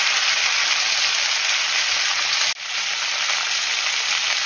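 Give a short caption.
Potatoes and vegetables frying in hot oil in a wok, sizzling while a metal spatula stirs them.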